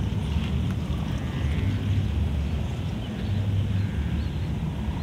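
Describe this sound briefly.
Low wind rumble on the microphone, with faint short animal calls now and then.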